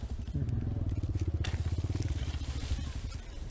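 A nearby engine running steadily with a low chugging. From about one and a half seconds in, a crunching rustle of dry straw and soil joins it.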